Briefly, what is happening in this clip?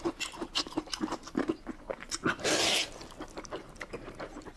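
Eating sounds.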